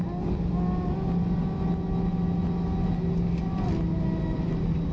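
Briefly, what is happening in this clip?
Airbus A319 jet engines heard from inside the cabin while taxiing onto the runway: a steady low drone with whining tones that step up and down in pitch.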